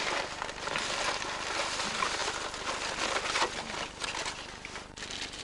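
Paper fast-food bag and wrappers rustling and crinkling as they are handled, in irregular scratchy bursts.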